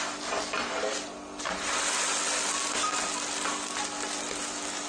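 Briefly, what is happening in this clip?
Cheese-stuffed flatbread frying in an oiled cast-iron pan: a steady sizzle.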